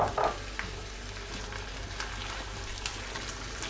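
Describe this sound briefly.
Pork, mushrooms and beans frying in a nonstick pan with a steady sizzle while a silicone spatula stirs them, scraping and tapping against the pan now and then.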